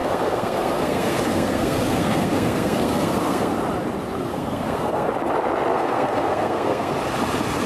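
Sea surf breaking and washing up a pebble beach, the water rushing over and rolling the stones. The wash eases a little about halfway through and swells again as the next wave comes in.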